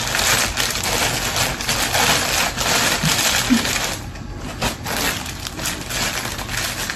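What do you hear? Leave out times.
Plastic packaging crinkling and rustling as wrapped clothes are pulled out of a mailer bag and handled.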